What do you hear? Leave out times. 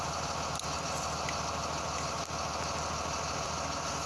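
School bus engine idling steadily, heard from inside the cab, while the air compressor builds air brake pressure toward governor cut-out.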